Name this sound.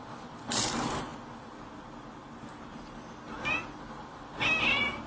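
cat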